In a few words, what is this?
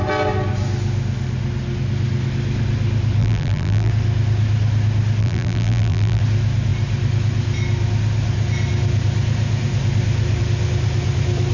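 diesel locomotive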